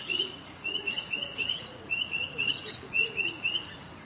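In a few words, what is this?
birds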